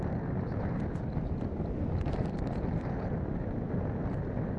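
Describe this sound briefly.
Steady wind rush buffeting the microphone of a small keychain camera mounted on an RC foam plane in flight.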